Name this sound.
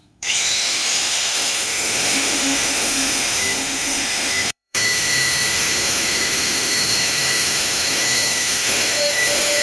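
angle grinder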